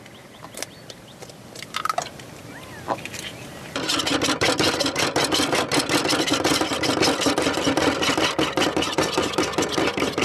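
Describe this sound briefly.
A fork whisking eggs in a bowl.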